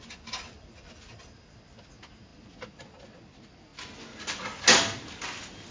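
Workshop handling noises, a few light clicks and shuffles, then a sharp metallic knock about four and a half seconds in as a hammer is set down on a steel bench vise.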